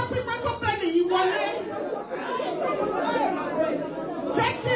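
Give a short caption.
Many voices praying aloud at once, overlapping into a continuous chatter that echoes in a large hall: a congregation praying in pairs.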